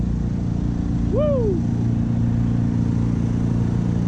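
Steady low drone of engines running, with one rising-and-falling 'woo!' shout about one and a half seconds in.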